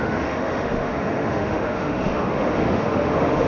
pine walk, Bournemouth, UK - pine walk in Bournemouth Park
20 September 2012, ~10:00